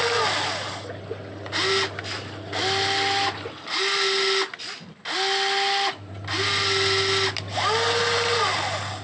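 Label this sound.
toy excavator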